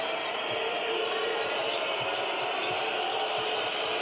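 A basketball being dribbled on a hardwood court, a few faint thuds, under the steady din of an arena crowd.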